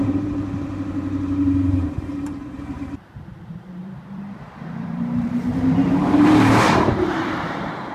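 Dodge Charger R/T's 5.7-litre HEMI V8 with the mid muffler deleted, starting up loudly and idling. After a cut, the car accelerates past: the exhaust note rises and grows louder to a peak about six and a half seconds in, then drops in pitch as it goes by.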